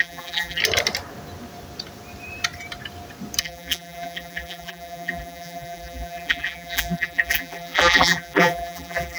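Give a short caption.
Plastic toy locomotive parts being handled on a hard tabletop: sharp clicks and clatter.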